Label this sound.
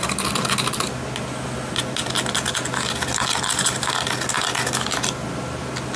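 eyeshadow palette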